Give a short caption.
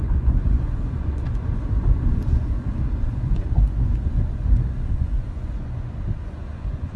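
Road and drivetrain noise heard inside the cabin of a 2012 Nissan Sentra 2.0 driving at around 30 to 35 mph: a steady low rumble with bumps.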